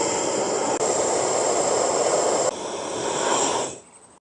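Gas burner flame running full under blocks of charcoal being lit: a loud, steady rushing noise that fades out about four seconds in.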